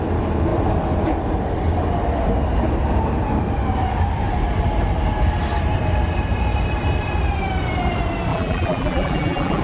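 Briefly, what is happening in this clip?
AdTranz M4 Market-Frankford Line train running through an elevated station over steady wheel-on-rail rumble.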